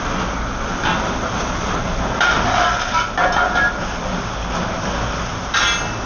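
Glowing coke and slag dropped from a cupola furnace being raked with a long iron bar: a steady hiss and rumble from the hot heap, with a sharp metal clank a little under two and a half seconds in, a few more clanks just after, and a rattling scrape about five and a half seconds in.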